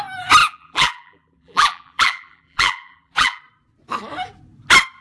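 Dog barking repeatedly: about nine short, sharp barks at uneven intervals, some coming in quick pairs.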